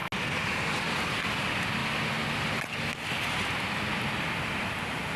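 Steady rushing of surf and wind on the beach, with two sharp clicks about two and a half seconds in.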